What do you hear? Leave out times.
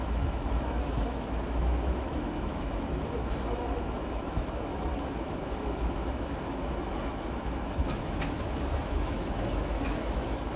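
A chef's knife slicing a carrot on a plastic cutting board.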